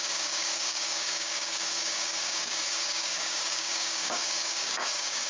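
Asparagus and green onions sizzling steadily as they fry in butter and oil in a stainless steel pan. From about four seconds in, a chef's knife cuts three times through an onion onto a wooden cutting board.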